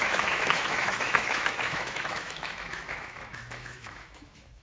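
Audience applauding, a dense patter of many hands clapping, loudest over the first couple of seconds and then dying away near the end.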